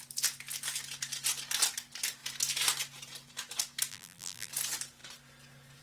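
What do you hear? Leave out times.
Foil booster-pack wrapper of Magic.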